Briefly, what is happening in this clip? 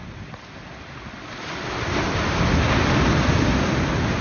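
Small waves breaking and washing up a sandy beach.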